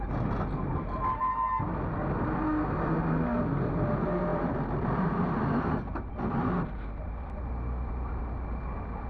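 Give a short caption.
Komatsu PC300 hydraulic excavator's diesel engine running under load as the machine moves its boom and shifts on a steel trailer deck, with repeated clanks and knocks of steel tracks and the boom over a steady hum.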